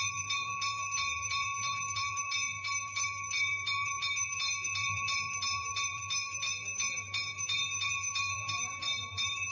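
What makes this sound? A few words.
bell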